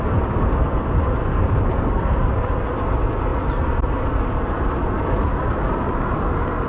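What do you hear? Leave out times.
Riding noise of an e-bike on the move: wind buffeting the microphone and tyres rumbling over a bumpy surface. Under it runs a steady whine that rises and falls gently a few times.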